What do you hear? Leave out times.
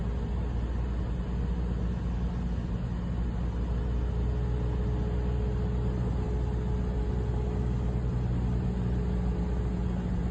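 Cessna 172SP's four-cylinder Lycoming engine and propeller running with a loud, steady drone, heard from inside the cabin during the landing approach.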